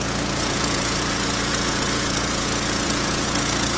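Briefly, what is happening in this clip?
Simpson 3200 psi gas pressure washer running steadily, its small engine working the pump while the wand sprays.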